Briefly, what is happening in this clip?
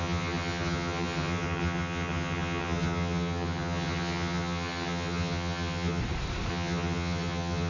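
Steady, loud wind rush buffeting the microphone of a bicycle moving at race speed.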